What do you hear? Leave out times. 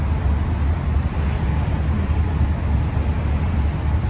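Steady low rumble of highway traffic noise.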